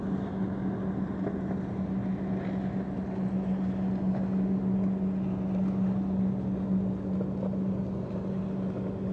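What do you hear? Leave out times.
Steady engine drone holding one low pitch, over a dull background rumble.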